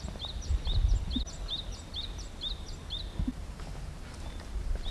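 A bird calling faintly: a quick, even series of short high chirps, about two or three a second, stopping a little past the three-second mark.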